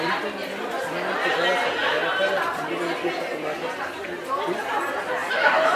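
Crowd chatter: many people talking at once in a large hall.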